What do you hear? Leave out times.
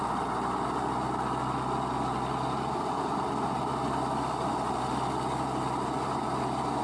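Diesel engine of a crawler-track paddy tiller running steadily under load as it tills a flooded rice field.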